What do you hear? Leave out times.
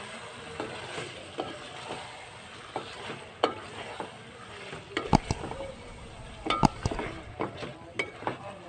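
Chicken pieces sizzling in hot oil and spice paste in a metal pot while a wooden spatula stirs them, with many irregular knocks and scrapes of the spatula against the pot.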